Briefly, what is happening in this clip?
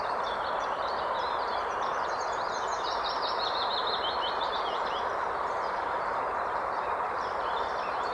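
Mountain stream rushing steadily over rocks, with small songbirds singing high above the water.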